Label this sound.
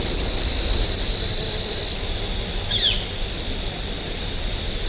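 cricket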